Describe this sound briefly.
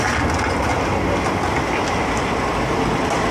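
Scattered sharp knocks over a steady low rumble.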